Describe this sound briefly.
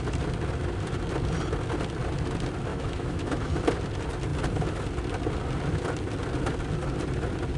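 Rain pattering steadily on a vehicle's roof and windshield, heard from inside the cab, over a constant low rumble.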